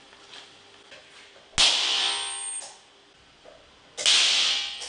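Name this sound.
gas explosion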